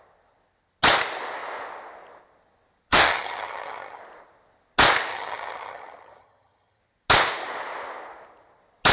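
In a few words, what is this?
pistol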